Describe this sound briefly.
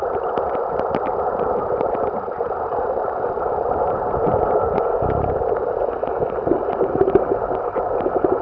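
Steady, muffled underwater noise recorded by a camera below the surface of a lake, with scattered faint clicks and ticks throughout.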